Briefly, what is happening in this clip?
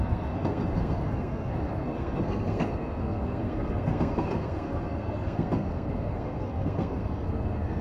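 Double-stack intermodal freight cars rolling past.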